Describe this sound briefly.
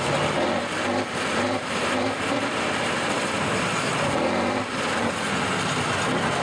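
Eight-wheeled trial truck's engine running under load and revving up and down as it crawls over a dirt mound, with scattered knocks.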